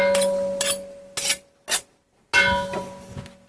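A metal utensil scraping and knocking in a stainless steel mixing bowl as garlic and anchovies are mashed around its sides. Twice the bowl is struck and rings out with a clear metallic tone that slowly fades, between shorter scrapes and clicks.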